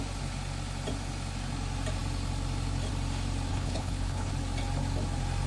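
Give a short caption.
JCB 3DX backhoe loader's diesel engine running steadily near idle while the backhoe works.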